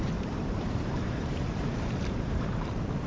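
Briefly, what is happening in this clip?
Fast river current rushing steadily, with wind buffeting the microphone as a low rumble. A few short sharp ticks stand out.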